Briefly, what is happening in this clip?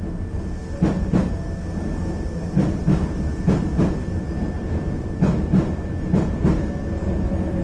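Hankyu 3300 series train running.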